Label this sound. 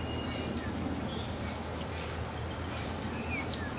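birds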